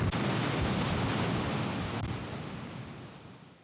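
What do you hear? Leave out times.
Steady rushing noise of Skógafoss waterfall.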